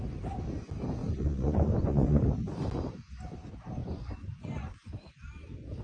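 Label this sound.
wind noise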